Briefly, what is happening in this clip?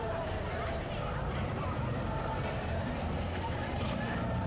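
Boat engines running with a steady low hum while a crowd of voices chatters over them.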